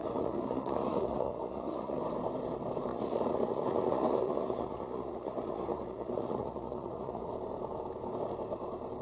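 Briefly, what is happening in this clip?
Stand-up jet ski's engine running under way across open water.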